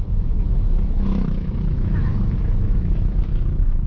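Steady low rumble of a car's engine and road noise heard inside the cabin while driving, with faint voices under it.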